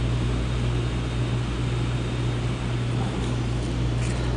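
Steady low hum with a light hiss over it, the background noise of a small room, broken by a couple of faint soft ticks in the second half.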